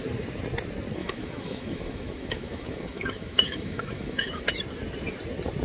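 Metal spoon and chopsticks clinking against a small stainless steel bowl: a scatter of light clicks, with a few sharper clinks in the second half, over a steady low background noise.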